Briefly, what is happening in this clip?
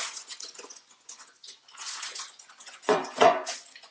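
Parchment paper rustling and crinkling as it is gathered and pulled to lift a baked loaf out of a metal loaf pan.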